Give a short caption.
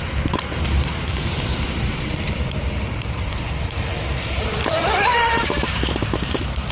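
Twin brushless electric motors of a home-built RC speed boat whining.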